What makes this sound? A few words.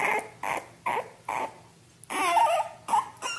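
puppy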